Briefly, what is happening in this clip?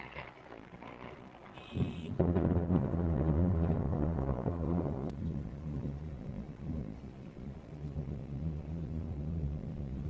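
Thunder rolling in a rainstorm.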